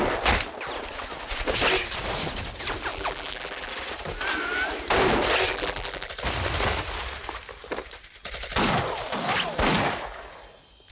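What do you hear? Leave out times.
War-film battle soundtrack: heavy rifle and machine-gun fire in close street fighting.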